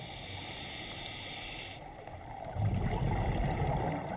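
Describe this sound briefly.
Scuba diver breathing through a regulator underwater.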